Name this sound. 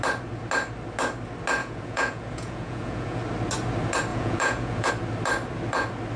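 hammer on anvil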